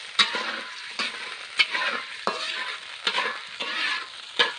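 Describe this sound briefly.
Sugar syrup sizzling in a hot metal wok.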